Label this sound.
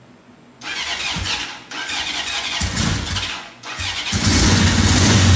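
motorcycle engine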